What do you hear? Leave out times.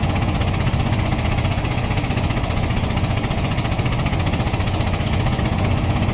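Engine-driven rice thresher running steadily while cut rice stalks are fed into it. Its engine and threshing drum make a loud, constant mechanical noise that does not let up.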